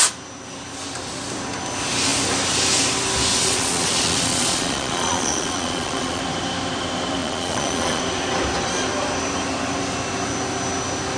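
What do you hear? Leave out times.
1995 Miyano BNC-34A CNC turning center running a turning cycle: a steady machine hum with several steady whining tones. Spells of hissing come and go.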